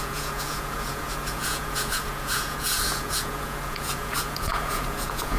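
Flat paintbrush dabbing and scraping acrylic paint across paper in faint, scratchy strokes, with one sharp light tap about four and a half seconds in.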